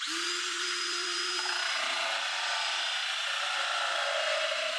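Cordless drill at its highest speed spinning a diamond-coated carbide stud sharpening bit against a snowmobile track's carbide stud, starting a moment in and running on as a steady grinding hiss. This is the first sharpening stage, grinding away the stud's body material to expose the carbide tip.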